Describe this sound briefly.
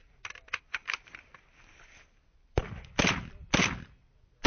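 AK-pattern rifle fired at close range.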